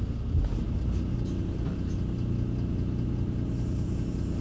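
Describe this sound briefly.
MAN Lion's City LE (A78) diesel bus with a ZF Ecolife automatic gearbox, heard from on board while driving.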